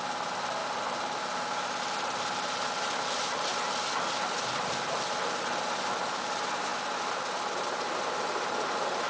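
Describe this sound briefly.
TEPO-AUTO TP901 tunnel car wash machine running: a steady mechanical hum with a constant whine over a hiss of water spray.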